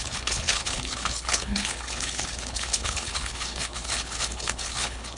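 Aluminium foil crinkling as hands fold and press it tight around a food parcel: a dense, irregular run of small crackles.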